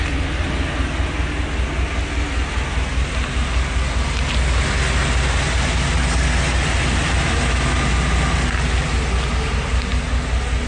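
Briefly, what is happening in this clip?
Fuel-injected 350 (5.7 L) V8 of a 1968 Chevrolet C10 pickup idling: a steady low rumble with an even pulse.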